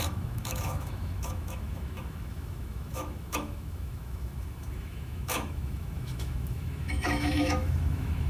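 Scattered sharp metal clicks and a brief scrape as a steel scribe and hold-down clamps are handled on a steel plate and fixture table, over a low steady shop hum.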